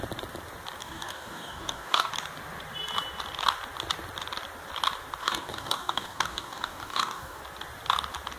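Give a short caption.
Plastic 3x3 Rubik's Cube being turned by hand: its layers click and clack in irregular runs of short snaps, a few of them sharper and louder.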